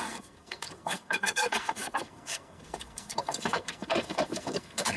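Chef's knife blade and a plastic scraper scraping chopped mushroom across a wooden cutting board and into a stainless steel bowl: an irregular run of short scrapes and taps.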